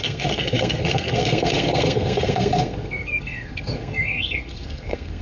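Steel reinforcing bars rattling and clicking as the rebar cage is handled: a dense run of rapid clicks for about three seconds, ending in a sharper knock. A bird chirps a few times afterwards.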